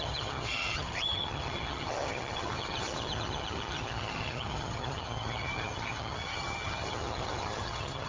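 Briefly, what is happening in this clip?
Small birds chirping in short rapid trills and brief calls over a steady low rumble, with a few short noisy bursts.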